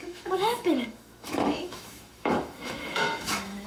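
Dishes and cutlery clattering in three sharp knocks, the last one ringing briefly.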